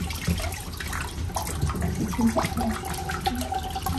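Kitchen tap water running over a soaked sea cucumber as it is rubbed clean by hand, splashing into a bowl of water in the sink.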